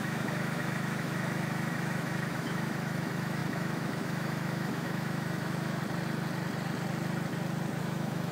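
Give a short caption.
A pump's motor running steadily while it fills the pond, a constant low drone with no change in speed.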